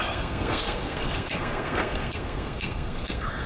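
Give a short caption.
A few sharp clicks and soft breathy puffs, a lighter being worked and a joint drawn on.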